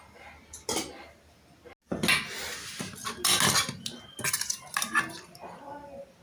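Steel serving spoon scraping and clinking against stainless steel plates and a steel bowl as rice and chicken curry are dished out: a run of short scrapes and clinks, the loudest about three seconds in.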